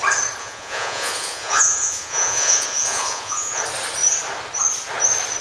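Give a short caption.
Animal calls.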